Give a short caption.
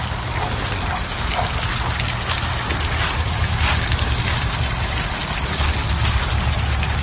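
Steady crackly rustle of footsteps and legs brushing through grass, with a low wind rumble on the phone's microphone.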